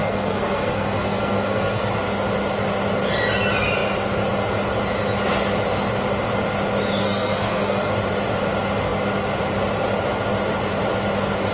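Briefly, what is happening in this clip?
Steady machine hum and hiss.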